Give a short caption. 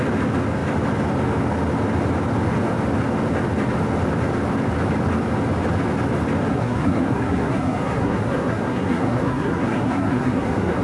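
DB Class 425 electric multiple unit running along the line, heard from inside its driver's cab: a steady running noise of wheels on rails and drive.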